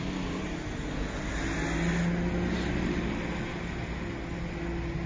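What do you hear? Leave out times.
Road traffic on a busy city boulevard: car engines running steadily.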